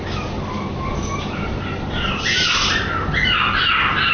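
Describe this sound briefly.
Puppy crying.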